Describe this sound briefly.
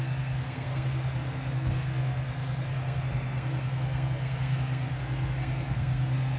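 A steady low mechanical hum with a faint hiss, unchanging throughout, with a few faint short ticks.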